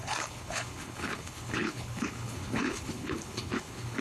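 Close-up chewing of hard oven-baked cornstarch chunks, a short crunch about every half second, with a louder rustle near the end.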